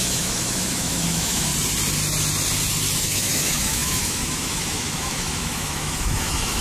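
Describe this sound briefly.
Ride in a small motor vehicle along a wet road: a steady low engine hum under a strong hiss of tyres and wind.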